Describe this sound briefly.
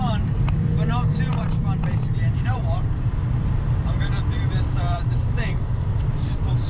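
The Lotus Exige 380's supercharged V6 engine is being driven hard on a track. It climbs in pitch under acceleration and drops sharply at each gear change, several times over.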